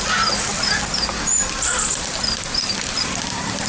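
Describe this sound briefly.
Chickens clucking now and then.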